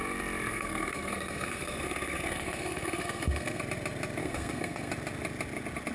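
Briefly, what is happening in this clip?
Two-stroke enduro motorcycle engine (a Gas Gas EC 250) running close by, revving up and down between steady running, with several sharp thumps along the way.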